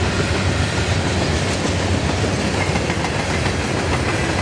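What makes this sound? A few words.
freight train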